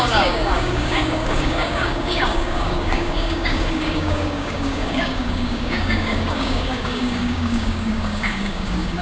Go into the old tunnel, Tourists, Traffic sound